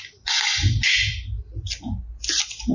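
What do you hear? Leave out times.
Hands handling a popsicle-shaped slime toy and squeezing slime: a run of irregular crackles, clicks and squishy pops.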